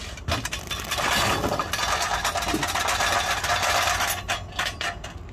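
Lit charcoal briquettes tumbling out of a metal chimney starter into a kettle grill's charcoal basket: a few sharp clinks about half a second in, then a run of clattering and clinking that dies away near the end.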